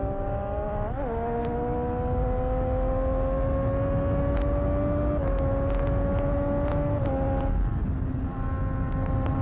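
Sport motorcycle engine running hard at highway speed, its pitch climbing slowly, with a quick blip about a second in and drops in pitch at about five and seven seconds in. Heavy wind rush on the microphone underneath.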